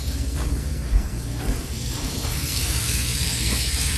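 Tomix N-scale Kintetsu 50000 Shimakaze model train running on its track: a steady hiss of wheel noise, fairly loud for this model, while the motor itself is really quiet.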